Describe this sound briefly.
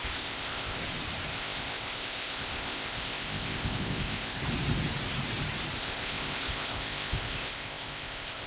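Steady rain with several low rolls of thunder.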